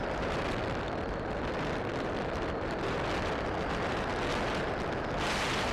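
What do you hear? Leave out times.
Wind rushing over the onboard camera microphone of a Heewing T1 Ranger VTOL RC plane in fast forward flight: a steady rush of noise.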